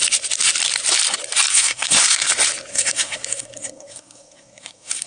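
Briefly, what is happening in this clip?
Plastic piping bags of glossy slime being handled and squeezed: crackling, clicky plastic-and-slime sounds in several bursts.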